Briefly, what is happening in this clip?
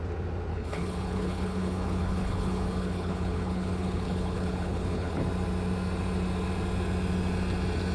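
A steady engine drone, a low even hum with overtones that holds unchanged throughout.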